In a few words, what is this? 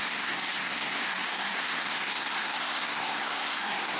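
weir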